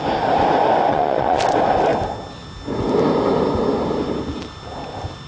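A man's slow, deep breathing while he holds a yoga stretch. There are two long, audible breaths of about two seconds each, the first the louder.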